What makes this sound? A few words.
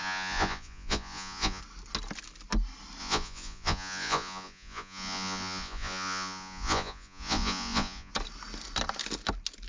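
knocking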